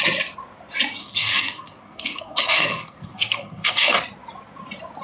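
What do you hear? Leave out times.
A raw potato drawn by hand across the julienne blade of a stainless-steel kitchen slicer.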